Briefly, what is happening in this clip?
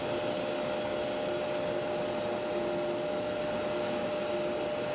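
Twin jet engines of a Boeing 767 airliner idling at taxi power, a steady jet whine and rumble.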